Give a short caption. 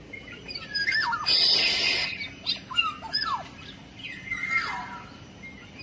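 Black-naped oriole (kepodang) singing and calling: a busy run of short whistled notes and slurred phrases.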